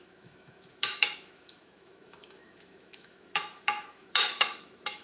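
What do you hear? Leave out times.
A metal spoon clinking and scraping against a glass casserole dish as thick macaroni goulash is spread out, in about ten separate knocks.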